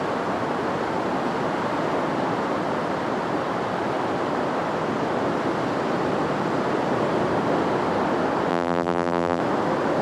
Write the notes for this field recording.
Wissant (Pas-de-Calais - Côte d'Opale), Fin d'après-midi, la mer s'est retirée. IL faut marcher un peu pour avoir les pieds dans l'eau. Les micros sont à quelques mètres des vagues. ZOOM F3 + Neumann KM 184